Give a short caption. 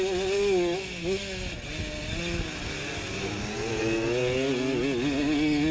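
Simson two-stroke pitbike engine racing at high revs.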